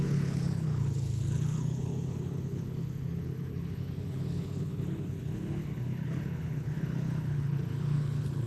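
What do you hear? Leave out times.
A vehicle's engine running steadily under way, a constant low hum with road noise.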